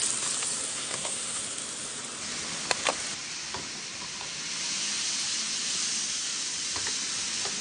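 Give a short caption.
N gauge model trains running on the track.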